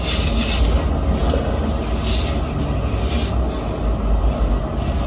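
Gloved hands rubbing thick hair-bleach paste into a section of hair: faint, irregular rubbing and rustling strokes.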